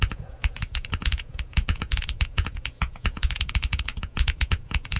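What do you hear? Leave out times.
Mechanical keyboard being typed on: stock, factory-lubed Kinetic Labs Moon V2 linear switches in a Momoka Zoo65 with Whale PBT double-shot keycaps, with a marbly bottom-out and no spring or leaf ping.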